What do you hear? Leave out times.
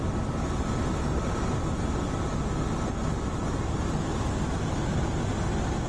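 Helicopter cabin noise in flight: the loud, steady din of the rotor and engine heard from inside, heavy in the low end.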